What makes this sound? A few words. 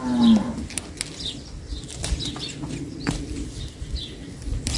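cow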